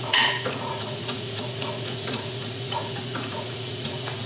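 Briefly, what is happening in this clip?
Scattered metal clinks and knocks as steel press parts, a hydraulic bottle jack and its handle are fitted into a homemade press frame, over a steady low hum.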